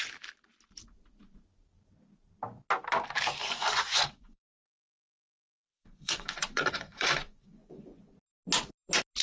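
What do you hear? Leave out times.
Small magnetic balls snapping together.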